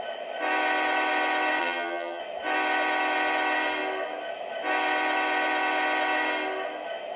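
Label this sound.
model train horn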